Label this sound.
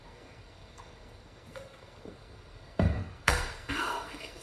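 water bottle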